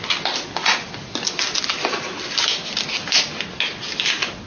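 Paper wrapping crinkling and tearing as a gift package is opened by hand, in irregular short crackles and rustles.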